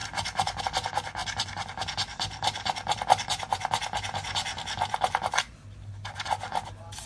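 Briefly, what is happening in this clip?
A coin scraping the coating off a scratch-off lottery ticket in rapid back-and-forth strokes.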